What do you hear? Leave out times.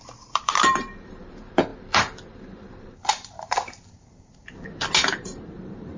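Raw eggs being cracked open one after another.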